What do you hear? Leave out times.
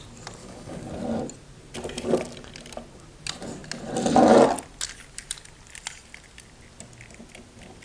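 Power Rangers Legacy Collection Dragonzord and Megazord toy parts being handled and fitted together: scattered clicks, taps and rubbing.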